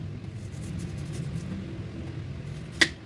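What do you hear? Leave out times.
Sharp, irregular clicks of a kitchen knife peeling a firm unripe mango by hand, about seven in all, the blade snapping through the skin.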